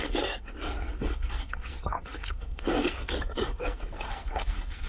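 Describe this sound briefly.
Close-up biting and chewing of crisp, juicy watermelon flesh: wet crunching mouthfuls at irregular intervals. A metal spoon scoops and scrapes into the half melon between bites.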